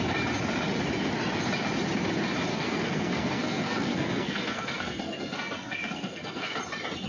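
Tank wagons of a goods train rolling past at speed without stopping: a steady rumble and clatter of steel wheels on the rails, easing slightly in the second half.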